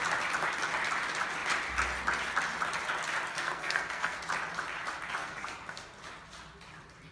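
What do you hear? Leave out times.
A congregation applauding.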